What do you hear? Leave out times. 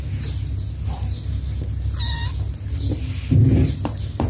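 Young kittens playing.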